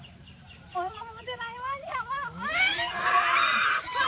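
A young woman squealing and shrieking, her voice climbing in pitch and getting louder and harsher toward the end, as goats jump up on her for food.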